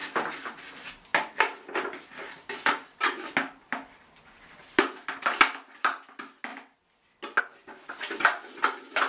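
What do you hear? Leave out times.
Plastic parts of a Henry vacuum cleaner handled and scrubbed in a bathtub: the plastic knocks and clatters many times against other parts and the tub.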